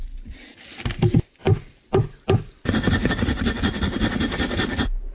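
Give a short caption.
Hammering on log timber.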